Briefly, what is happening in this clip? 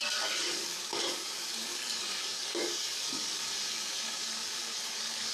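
Boiled chickpeas and masala frying in melted fat in a pot, sizzling steadily, with a few sharp clinks and scrapes of a spoon stirring them.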